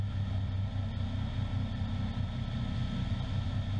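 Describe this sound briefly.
DAR Solo ultralight's engine and propeller droning steadily in flight, with wind rushing over the open cockpit.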